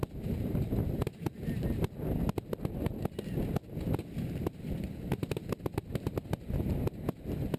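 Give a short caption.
Fireworks finale barrage.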